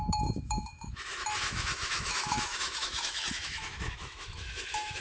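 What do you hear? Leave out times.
A goat's metal collar bell clanking in short runs of rapid rings as the goat moves its head.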